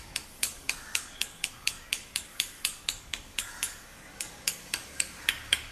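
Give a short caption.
Light hammer taps on a steel box socket set on the top cap of an air-suspension strut, driving the cap down over the new air spring.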